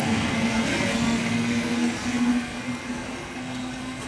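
Series 1 Waratah electric double-deck passenger train departing: a steady electric hum over rumbling wheel and rail noise, growing fainter about three seconds in as the train draws away.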